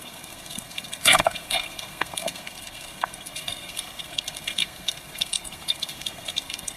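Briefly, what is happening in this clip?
A speargun fired underwater.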